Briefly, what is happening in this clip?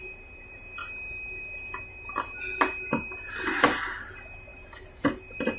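Scattered light clicks and taps from hands working a cable connector on a plotter's sheet-metal stand.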